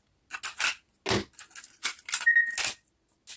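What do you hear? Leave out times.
Clear adhesive tape being peeled off the plastic underside of a diecast model car, in several short crackling rips.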